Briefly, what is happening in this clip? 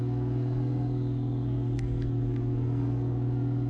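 Toyota Soarer's single-turbo 2JZ straight-six pulling along at steady revs while being driven.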